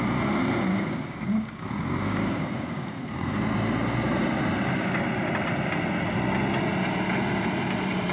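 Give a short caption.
JCB 3DX backhoe loader's diesel engine running steadily under load as the machine pushes and carries dirt with its front bucket.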